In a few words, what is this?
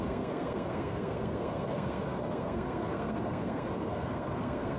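river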